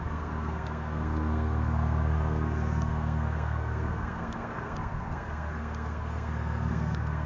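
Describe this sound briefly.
Single-engine light aircraft's piston engine and propeller droning steadily as it flies over, swelling and fading slowly in loudness.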